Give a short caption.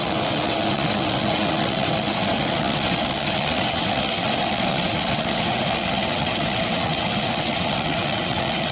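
John Deere 9900i self-propelled forage harvester at work chopping maize: its 12-cylinder Liebherr engine running steadily under load, mixed with a tractor engine running alongside.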